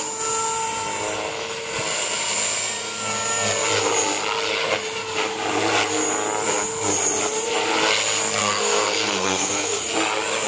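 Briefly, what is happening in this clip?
JR Forza 450 radio-controlled helicopter in flight: a steady motor and rotor whine whose pitch rises and falls again and again as it hovers and manoeuvres.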